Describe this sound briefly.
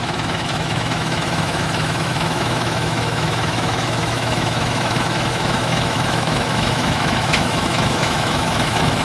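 Diesel engine of a hydra crane running steadily under load while it holds and tows a combine harvester.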